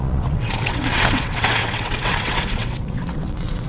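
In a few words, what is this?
eating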